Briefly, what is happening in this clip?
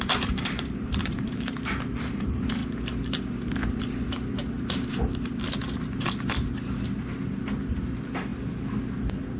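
Utility knife cutting through carpet and its backing along the wall edge: a series of short scraping, tearing strokes over a steady hum.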